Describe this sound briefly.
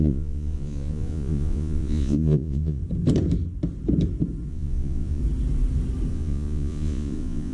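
A steady low rumble with scattered knocks and plastic clatter from a front-loading washing machine's door and trim being handled and taken off.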